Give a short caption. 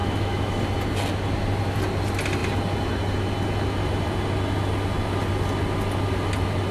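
Steady flight-deck noise of a Boeing 747-400 freighter with its engines running.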